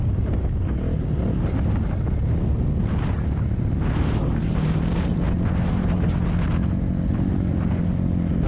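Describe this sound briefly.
Dirt bike engine running as the bike is ridden, its pitch rising and falling as the throttle opens and closes.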